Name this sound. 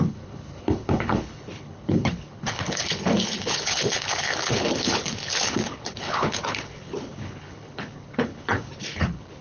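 card pack wrapper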